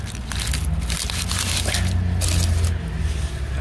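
A knife cutting down into soil at the base of an udo (땅두릅) shoot and the shoot being pulled free, dry leaves and soil crackling and crunching in a string of short sounds through the first two and a half seconds or so.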